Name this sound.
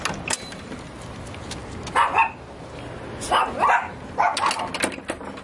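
dog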